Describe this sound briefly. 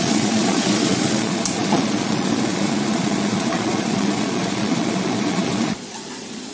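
Beaten egg and diced mushrooms sizzling steadily in a nonstick frying pan over a gas burner as they are stirred.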